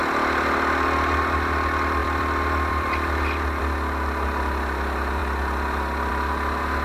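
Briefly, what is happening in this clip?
Go-kart engine heard close up from the moving kart, running continuously around a track. Its pitch dips and climbs again several times as the kart slows for corners and accelerates out, over a steady deep rumble.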